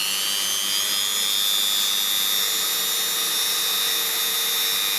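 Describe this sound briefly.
Ryobi EHT150V rotary tool (engraver) with its flexible shaft attached, running with no load: a steady electric motor whine.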